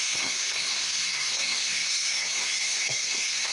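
Plastic stretch wrap being pulled off a generator housing: a few brief rustles over a steady high hiss with a thin whistle-like tone in it.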